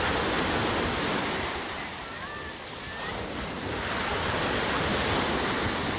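Small waves breaking and washing up a sandy beach, coming in two swells with a lull between them, and wind rumbling on the microphone.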